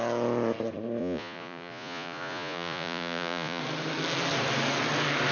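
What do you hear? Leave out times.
Opel Corsa Rally4 rally car's turbocharged three-cylinder engine at hard throttle on a series of passes, revving up and down through the gears. Each pass is cut off suddenly by the next.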